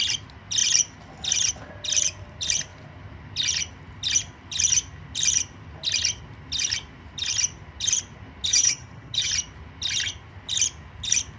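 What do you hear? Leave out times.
Budgerigar begging calls during beak-to-beak regurgitation feeding.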